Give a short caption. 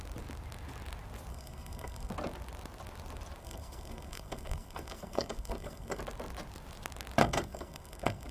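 Steel chain links clinking and metal knocking as a homemade welded-chain truck mirror bracket is pulled and adjusted by hand.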